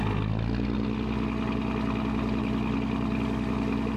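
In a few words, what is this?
boat engine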